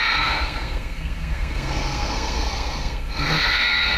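A woman's deep, audible breathing while she holds a yoga stretch. One breath comes at the start, a softer one about two seconds in, and the loudest near the end, over a faint steady low hum.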